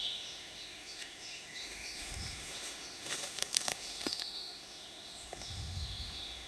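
Woodland birds singing, a steady stream of short, repeated chirping notes, with a few sharp clicks a little past the middle.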